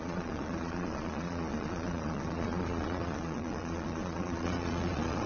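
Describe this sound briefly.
Tractor's diesel engine running steadily while the tractor drives along the road, heard from the driver's seat close to the upright exhaust.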